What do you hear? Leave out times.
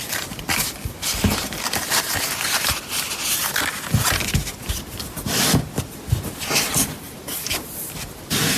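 Paper pop-up card being handled by hand.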